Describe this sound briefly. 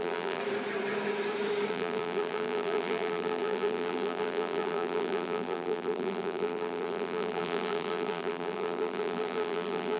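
A honeycomb-board corner-rounding machine with a vertical band-saw blade runs with a steady hum.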